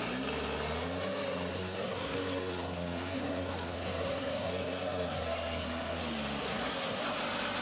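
Avia trial truck's diesel engine revving up under load, held at high revs for several seconds, then dropping back near the end.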